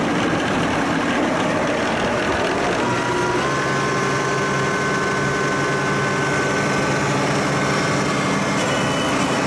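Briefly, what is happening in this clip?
Case Maxxum MX170 tractor's Cummins diesel engine idling steadily.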